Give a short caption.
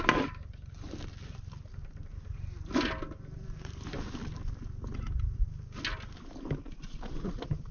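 Short animal calls.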